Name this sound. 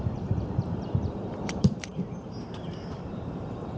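football kick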